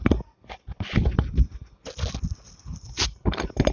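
Irregular crackling, rustling and tapping from hands handling crispy breaded chicken strips on a plate, with a longer rustle about one and a half seconds in.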